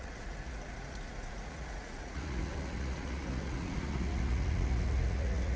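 A motor vehicle's engine running as a steady low rumble, growing louder about two seconds in.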